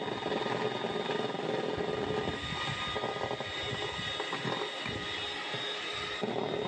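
Electric hand mixer running steadily, its beaters whipping egg whites in a plastic bowl as sugar is spooned in for a meringue.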